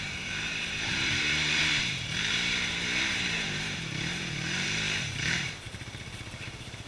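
Yamaha WR250 dirt bike engine revving up and down over and over as it climbs a steep woodland track, heard from up the hill; the engine note falls away about five and a half seconds in.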